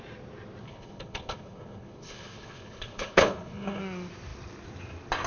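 Stainless steel sauté pan handled on a commercial gas range: light clinks, then a sharp metal clank about three seconds in. A hiss starts about two seconds in and grows louder near the end as mushrooms begin to sizzle in the pan.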